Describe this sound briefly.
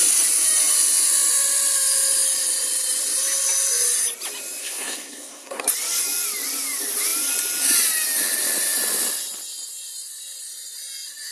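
Handheld angle grinder cutting ceramic floor tile in a series of passes. Its pitch dips and recovers as the disc bites into the tile, with short pauses between cuts.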